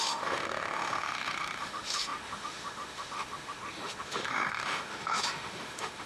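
A Cape buffalo calf bawling in distress as lionesses hold it down by the throat: a strained call that drops in pitch and then drags on with a rough, rattling quality for about two seconds, with shorter calls again a little past halfway.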